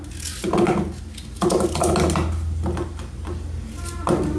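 A peeled potato being cut by hand with a small knife, pieces dropping into a metal pot: irregular crisp clicks and light knocks in small clusters, over a low steady hum.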